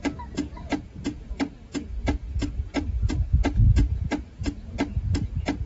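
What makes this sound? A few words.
hazard flasher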